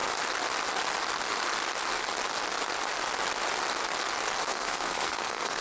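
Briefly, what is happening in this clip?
Steady rain falling on trees, an even patter that holds at the same level throughout.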